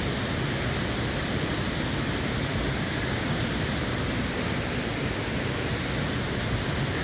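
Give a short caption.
Steady rushing noise of a waterfall and mountain stream tumbling through the gorge, even and unbroken throughout.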